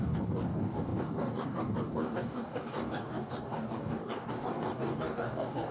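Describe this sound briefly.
A steam-hauled train running out of sight on the heritage line, with a fast, even rhythmic beat over a low rumble.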